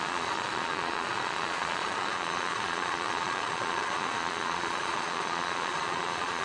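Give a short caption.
Steady cabin noise inside an Airbus A380 on approach to land: a constant rush of airflow and engine hum.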